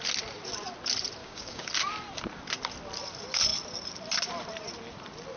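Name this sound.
drill rifle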